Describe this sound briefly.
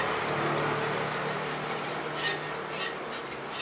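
Scallion dough deep-frying in a wok of hot oil with a steady sizzle.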